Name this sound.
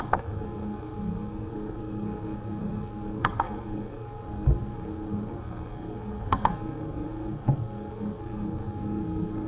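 computer mouse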